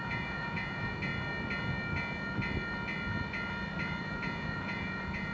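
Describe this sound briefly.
Union Pacific freight train with diesel locomotives rumbling past.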